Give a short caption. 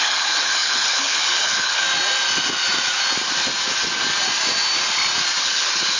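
A handheld power tool running steadily and cutting into an alileng (top shell) to open it into a horn, its whine shifting slightly in pitch as the load changes, with a gritty grinding noise over it.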